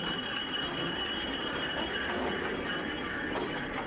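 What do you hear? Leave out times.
Small battery-electric miniature railway locomotive running on its narrow track: a steady mechanical running noise with a thin steady whine.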